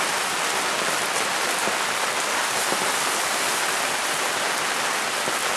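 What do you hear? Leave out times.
Lamb skewers sizzling and crackling over a charcoal grill: a steady hiss of fat and oil spitting on the coals.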